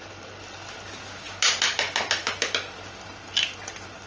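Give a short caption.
Eggs being cracked on the rim of a cooking pot: scattered sharp knocks and taps.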